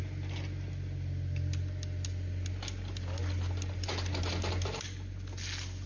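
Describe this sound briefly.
An engine idling steadily with a low drone. Knocks and clicks of PVC drop pipe being handled sit on top of it.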